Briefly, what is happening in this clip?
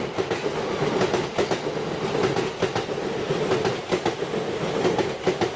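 A JR East E231 series electric commuter train arriving and running past along the platform as it slows, its wheels clacking over the rail joints.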